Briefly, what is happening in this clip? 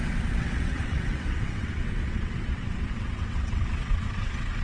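Several vintage tractor engines running at low speed as tractors pull away one after another close by, over the chatter of a crowd.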